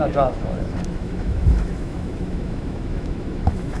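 Indoor hall ambience with a steady low hum. A brief voice is heard at the very start, and a soft low thud about halfway through.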